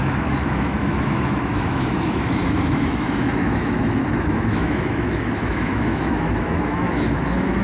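Small birds chirping now and then over a steady low rumble.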